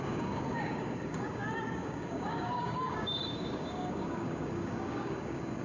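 Footballers' distant shouts and calls during play, faint and scattered over a steady open-air background noise, with a short faint high tone a little past halfway.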